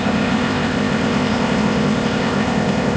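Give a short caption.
Compact tractor engine running steadily at raised throttle while its hydraulic grapple picks up a log, its pitch dipping slightly a few times under load.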